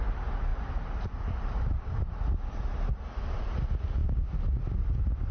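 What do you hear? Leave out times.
A steady low rumble of motor vehicle noise.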